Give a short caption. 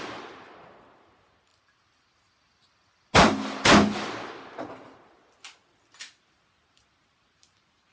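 Four pistol shots from a Smith & Wesson SW1911 in .45 ACP.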